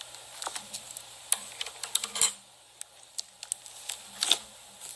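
Thick, ice-cream-textured slime being squeezed and folded by hand in a tub, giving irregular sharp clicks and pops, with a louder crackle about halfway through.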